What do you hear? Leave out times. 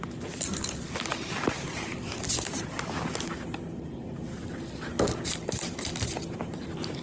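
Handling sounds around a sketchbook and art supplies: scattered sharp clicks and brief crinkling rustles.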